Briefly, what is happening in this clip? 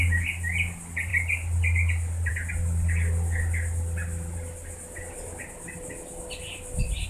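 Small birds chirping in quick clusters of short notes, over a steady high-pitched insect drone.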